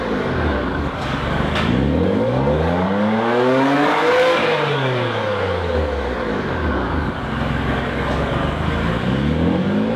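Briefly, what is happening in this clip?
2015 BMW M4 F82's twin-turbo inline-six running through a Fabspeed Valvetronic exhaust with the valves closed; its pitch slowly rises and falls.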